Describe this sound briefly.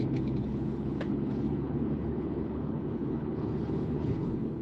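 Cabin sound of a BMW 220d Gran Coupe at motorway speed: a steady drone of road noise and the four-cylinder diesel.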